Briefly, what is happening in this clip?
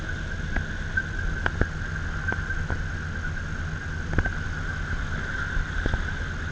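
A steady engine drone from a tugboat towing a barge across the harbour, a low rumble under a constant higher hum, with scattered small clicks.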